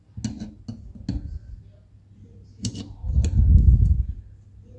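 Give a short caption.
Light metallic clicks and taps of a screwdriver working in the bore of a motorcycle front brake master cylinder, pushing the spring and internal parts into place.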